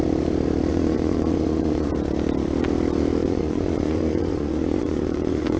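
Dirt bike engine running at a steady, low speed while the bike rolls along a rough dirt trail, heard from on board, with a few light clicks from the bike over bumps.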